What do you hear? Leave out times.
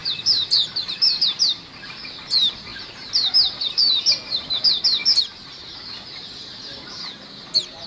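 A cage-full of white-eyes (pleci) calling together.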